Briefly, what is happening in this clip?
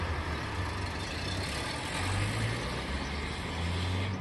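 Road traffic passing close.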